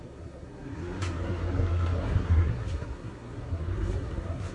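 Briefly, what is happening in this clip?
Road traffic heard from above.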